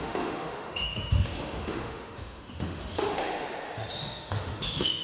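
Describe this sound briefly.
Squash rally.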